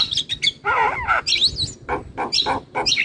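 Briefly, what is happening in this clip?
Javan myna chattering in runs of quick, harsh, repeated notes with short pauses between them.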